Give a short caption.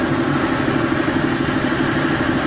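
S-300 surface-to-air missile's solid-fuel rocket motor burning at its launcher instead of climbing away: a loud, steady rushing roar of exhaust that does not change.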